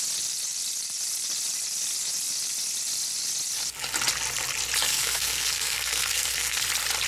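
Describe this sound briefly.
Hot oil sizzling steadily around pieces of meat frying in a pan.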